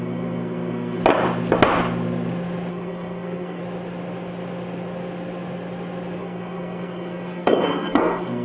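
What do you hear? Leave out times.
Aluminium bait mold halves knocking against each other and the workbench as the mold is opened and handled.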